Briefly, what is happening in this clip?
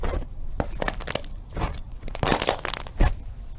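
Slime being worked by hand, giving sharp crackling and popping clicks.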